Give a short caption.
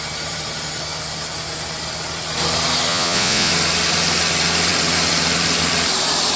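Sawmill ring debarker running, its rotating ring of arms stripping bark from a log as it feeds through: steady machine noise with a low hum and a strong high hiss. The sound shifts abruptly several times.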